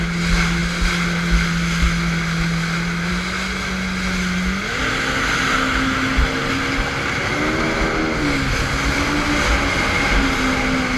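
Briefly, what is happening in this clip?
2005 Yamaha FX Cruiser High Output jet ski's four-stroke engine running under way, with rushing water and spray.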